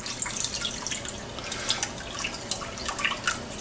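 Sumac-steeped water dripping and trickling from a colander of soaked staghorn sumac berries into a metal bowl of liquid below, a run of many small, irregular drips.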